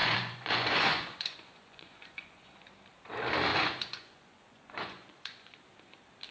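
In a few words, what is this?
toy car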